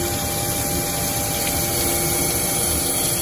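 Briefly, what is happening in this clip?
Jones & Shipman Format 1000M CNC cylindrical grinder running a multi-plunge grind cycle: the grinding wheel plunges into a spinning metal part under flood coolant, giving a steady hiss of coolant and grinding over the machine's hum.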